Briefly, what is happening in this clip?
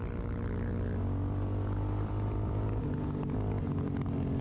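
Yamaha Raptor 660 ATV's single-cylinder four-stroke engine running under way, its note climbing and falling back several times as the rider works the throttle.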